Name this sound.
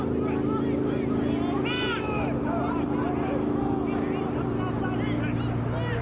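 shouting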